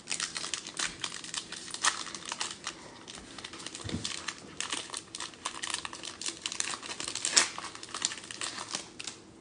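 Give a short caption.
Plastic trading-card pack wrapper crinkling and tearing as it is pulled open by hand, in dense irregular crackles.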